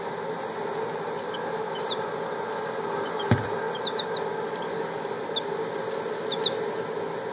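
Baby chicks peeping: short, high cheeps scattered through, over a steady background hum. A single thump about three and a half seconds in is the loudest sound, and a few sharp clicks come near the end.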